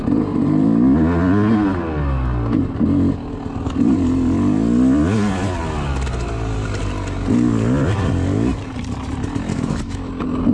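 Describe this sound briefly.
Yamaha YZ250 two-stroke dirt bike engine, heard from on the bike. It revs up and drops back again and again as the rider works the throttle through the gears.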